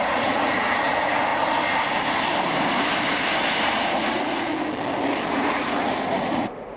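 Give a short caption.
Panavia Tornado's twin RB199 turbofan jets running loud as the aircraft rolls along the runway: steady jet noise with a thin high whine.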